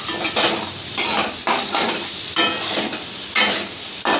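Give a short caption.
Spatula stirring paneer and capsicum masala frying in mustard oil in a kadhai.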